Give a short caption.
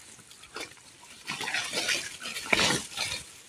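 Footsteps crunching and rustling through dry leaves, twigs and brush on a forest path: irregular crackles and swishes with no steady rhythm.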